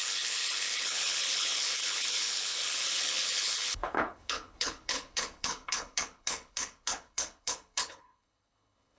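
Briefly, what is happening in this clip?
Angle grinder grinding the rivet heads off a rusty riveted mower blade bar.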